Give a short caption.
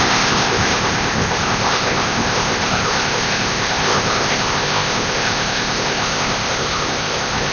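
Waterfall.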